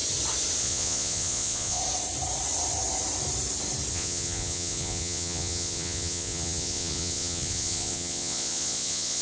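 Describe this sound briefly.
Compressed-air spray gun with a top-mounted paint cup hissing steadily as it sprays black rubber underbody paint.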